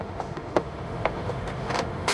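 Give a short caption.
Ratcheting driver with a Torx bit clicking in short runs as a bracket bolt is screwed in.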